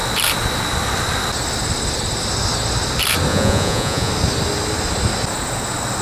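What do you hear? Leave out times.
Crickets and other insects chirring steadily in a high, even drone.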